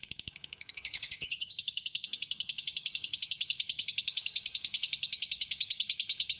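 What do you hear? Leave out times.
Fischer's lovebird chattering in a long, rapid, unbroken stream of high-pitched chirps.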